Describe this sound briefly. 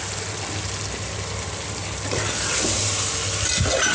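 Chicken leg pieces sizzling in oil and masala in a pressure cooker pot, stirred with a metal perforated spatula that scrapes and knocks against the pot now and then.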